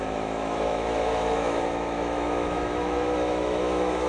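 A motorbike's engine running at a steady pitch, growing slightly louder as it draws nearer.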